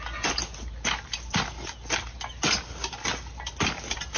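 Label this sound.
post-hole digger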